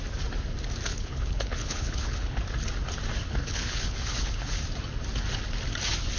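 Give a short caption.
Heavy rain pattering on plastic sheeting: a steady, dense patter of many small drop strikes over a low rumble.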